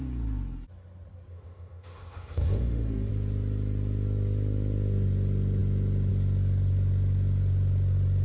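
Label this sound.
car exhaust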